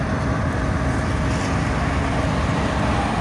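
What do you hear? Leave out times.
A car driving at steady speed: a steady hum with low rumble and road noise.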